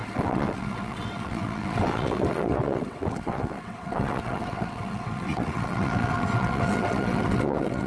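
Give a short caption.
Traffic and road noise heard from a moving e-bike, rising and falling in irregular surges, with wind gusting on the microphone.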